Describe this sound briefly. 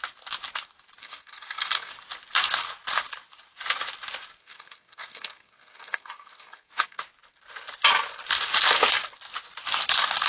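Plastic parcel wrap being handled, torn and crinkled open by hand.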